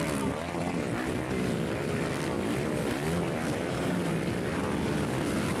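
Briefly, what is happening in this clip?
A pack of motocross dirt bikes racing, many engines revving up and down at once in overlapping, wavering pitches.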